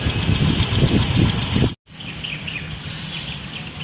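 Outdoor background noise: a loud, uneven low rumble for about two seconds, which cuts off abruptly. Then a quieter steady low hum with a few faint bird chirps.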